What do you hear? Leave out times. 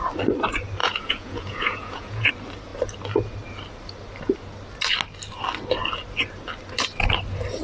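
Close-miked chewing of a mouthful of dry black sesame seeds.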